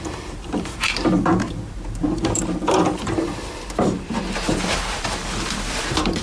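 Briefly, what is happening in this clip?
Plastic condensate trap of a Baxi 600 combi boiler being unclipped and worked loose by hand: scattered clicks, knocks and rustles of plastic pipe and fittings.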